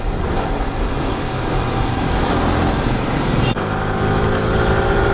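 Sport motorcycle engine running as the bike is ridden. About four seconds in, after a short click, the engine note climbs steadily as it accelerates.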